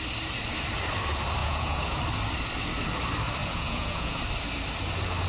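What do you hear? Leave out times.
Battery-powered TOMY Plarail toy trains running on plastic track: a steady high whirring hiss of small motors, gears and wheels, with a faint low rumble that comes and goes.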